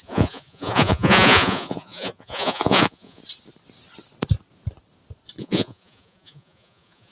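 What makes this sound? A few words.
phone handling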